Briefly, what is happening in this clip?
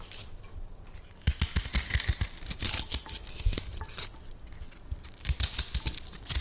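A knife cutting through an onion held in the hand, with crisp cuts and small pieces dropping into a ceramic bowl.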